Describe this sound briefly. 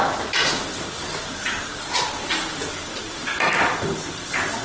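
Carom billiard balls clicking.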